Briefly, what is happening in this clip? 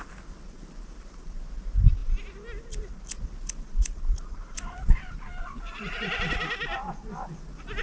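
Livestock bleating.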